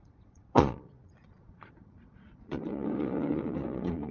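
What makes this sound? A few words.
sliding door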